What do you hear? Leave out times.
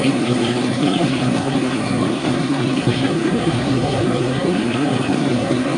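Hot oil sizzling and crackling as battered chicken pieces deep-fry in a pan, with a steady low hum underneath.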